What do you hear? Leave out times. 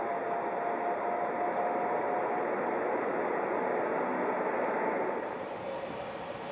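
Green Cargo Rc electric locomotive 1076 hauling a freight train of tank wagons slowly into the station: a steady rumble of motors and wheels that grows louder as it approaches, with a faint whine and a few light squeaks.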